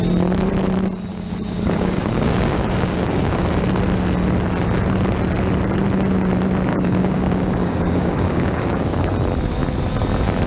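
Drone's propellers and motors buzzing steadily, mixed with wind noise, with a brief drop in level about half a second in.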